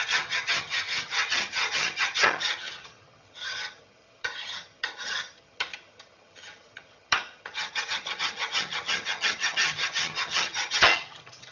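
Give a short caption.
Hand scraper scraping old, solvent-softened carpet adhesive off a boat panel in quick back-and-forth strokes. The strokes come in two fast runs with a sparser stretch between them, broken by a few sharp knocks.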